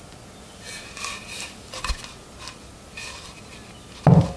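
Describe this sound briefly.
Gloved hand handling a steel axe with a wooden handle: light rustling and small knocks.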